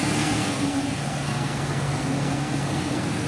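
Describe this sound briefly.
City street traffic: motor scooters and cars driving past, a steady engine drone with several louder pass-bys.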